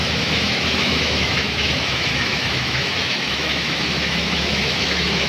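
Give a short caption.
Heavy tropical rain pouring onto a road and a shop awning as a steady, dense hiss.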